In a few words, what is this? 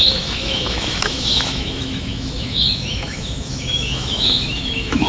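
bird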